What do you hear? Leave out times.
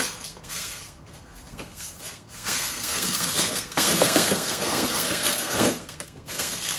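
Cardboard boxes and plastic packaging being handled.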